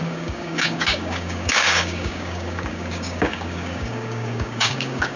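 Sharp plastic clicks and taps from a Redmi smartphone being handled and pried at with a plastic pick to take it apart, with a short, louder scraping rasp about one and a half seconds in.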